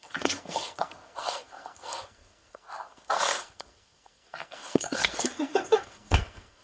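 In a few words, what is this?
dog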